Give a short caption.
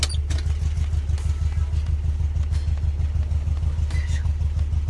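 Tuned air-cooled VW Beetle's 2007cc flat-four with Weber 48 carburettors idling with a steady, pulsing beat.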